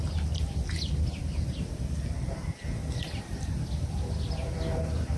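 Birds calling in short, high chirps several times, over a steady low rumble.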